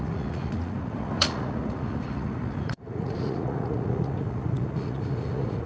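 Outdoor wind buffeting the microphone as a steady low rumble. There is a short sharp click about one and a half seconds in, and the sound cuts out for an instant about three seconds in.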